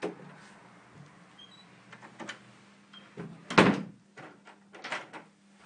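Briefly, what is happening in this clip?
A door's lever handle clicking and the door being opened and pushed through, with a series of sharp knocks and bumps.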